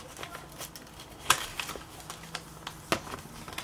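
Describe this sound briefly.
Sheet of printed paper being folded and creased by hand into a paper airplane: irregular rustling and crinkling with many short, sharp crackles throughout.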